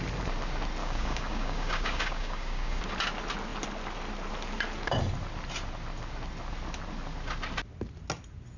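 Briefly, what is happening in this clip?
Steady hiss of a row of gas burners under simmering stew pots, with the clinks of a steel ladle against the yellow aluminium pots.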